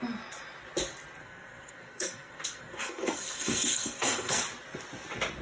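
Hands handling small jewellery-making supplies: a scatter of sharp clicks and knocks with some rustling, the two loudest knocks a little past the middle, as jump rings are fetched.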